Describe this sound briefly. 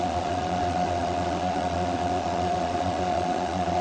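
Steady whir of the cooling fans and air-assist airflow of a 10-watt blue diode laser engraver running a job, with a steady whine over the rushing air.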